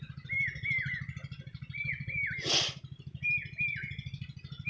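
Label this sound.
bird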